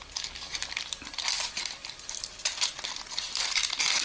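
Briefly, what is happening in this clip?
Clear plastic packaging bag crinkling in the hands.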